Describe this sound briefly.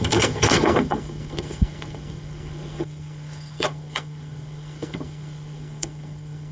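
A hard-shell suitcase being opened and rummaged through.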